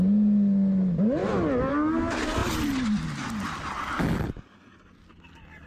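Sport motorcycle engine running at speed, its pitch dipping once, then swinging sharply up and down as the bike goes out of control. A loud scraping rush follows as the bike and rider go down and slide along the asphalt, cutting off suddenly about four seconds in.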